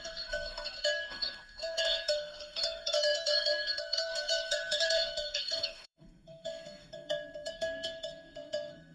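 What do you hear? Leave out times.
Metal livestock bell on grazing animals clanking irregularly, many quick strikes with a ringing tone.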